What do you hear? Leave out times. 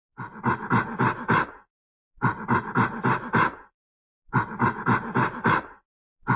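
Monkey calls.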